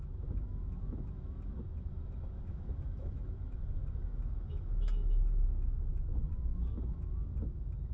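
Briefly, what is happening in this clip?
Car turn-signal indicator ticking steadily inside the cabin, over the low rumble of the car's engine in stop-and-go traffic.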